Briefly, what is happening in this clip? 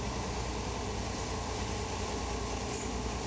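YDM4 diesel-electric locomotive passing under power.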